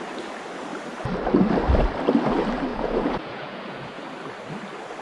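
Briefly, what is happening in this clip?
Shallow trout stream running over a rocky riffle, a steady rush of water.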